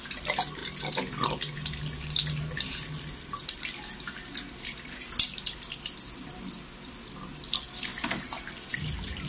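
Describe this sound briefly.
Water from a tap running into a bathroom sink while a glass test tube is rinsed under the stream, with scattered sharp clicks and knocks.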